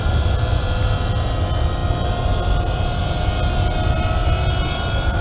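RC model airplanes' motors and propellers whining overhead: several steady tones that drift slightly up and down in pitch, over a steady low rumble.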